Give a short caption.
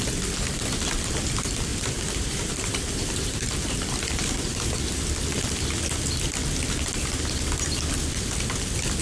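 Snow sounds: a steady fine crackling hiss, thick with tiny irregular ticks, at an even level.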